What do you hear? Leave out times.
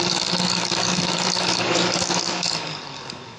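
Small DC fan running, its motor humming and blades whirring.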